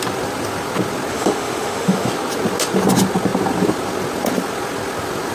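Hands handling a plastic steam iron and its rubber power cord: a scattering of light clicks and knocks, with a quick cluster of them in the middle, over a steady background hiss.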